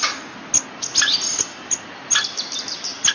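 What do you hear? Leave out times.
Squirrel calling.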